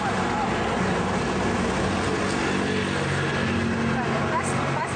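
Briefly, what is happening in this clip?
Street noise: road traffic running steadily, with people's voices talking indistinctly throughout.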